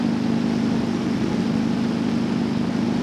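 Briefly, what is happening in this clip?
Motorcycle engine running at a steady cruising speed, with wind and road noise.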